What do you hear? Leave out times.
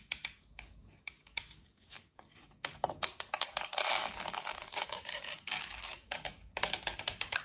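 Rapid tapping and scratching of metal claw-tip finger rings on picture frames: first on a frame covered in seashells, later on a red photo frame still in its plastic wrap. Quick irregular clicks, in places like fast typing, mixed with stretches of scratchy rubbing.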